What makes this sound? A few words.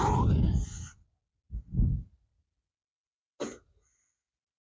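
human voice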